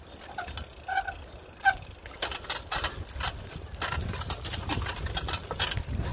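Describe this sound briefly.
Mountain bike rattling and clicking as it is ridden over a rough path, with irregular knocks from the frame and chain.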